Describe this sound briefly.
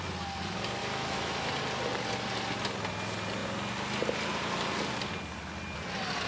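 ATV engine running and revving up and down as the quad is worked over rocks, with a fainter high whine that comes and goes.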